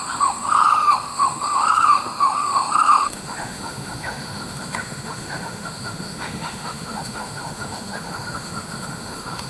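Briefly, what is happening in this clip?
Night bush chorus.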